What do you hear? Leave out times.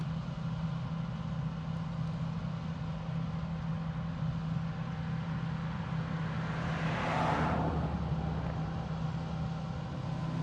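John Deere combine harvester running steadily as it harvests grain.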